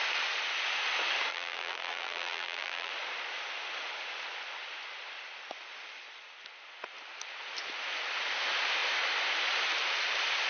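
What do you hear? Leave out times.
Steady rushing noise of sea waves and wind, with no engine or voice in it.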